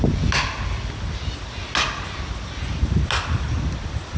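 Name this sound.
tool strikes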